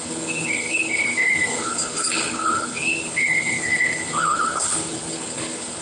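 Someone whistles a tune of short, clear notes that step down in pitch, ending in a quick warble about four seconds in. Two light metal clinks come from the sheet on the bending brake, about two and four and a half seconds in.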